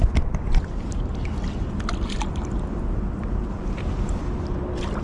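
Steady rush of river water, mixed with wind on the microphone, with a few sharp knocks in the first second.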